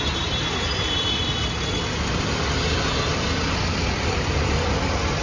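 An auto-rickshaw's small engine running, with steady street traffic noise around it.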